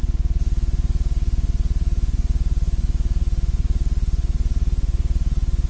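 Steady low electrical buzz, a mains-type hum on the audio track of a blank, black stretch of videotape.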